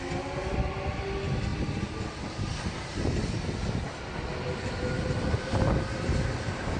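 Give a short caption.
Odakyu 3000 series electric train pulling away from a platform. Its inverter-driven traction motors whine in stepped tones that rise in pitch as it gathers speed, over a steady wheel rumble.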